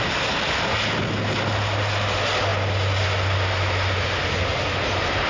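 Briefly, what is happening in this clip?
Lockheed Martin C-130J Super Hercules' four Rolls-Royce AE 2100 turboprops and six-bladed propellers running at high power as the aircraft rolls past. The drone is loud and steady.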